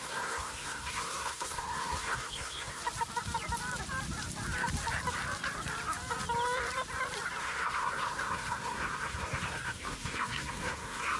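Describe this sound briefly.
A large flock of free-range chickens clucking and chirping all at once, many birds overlapping.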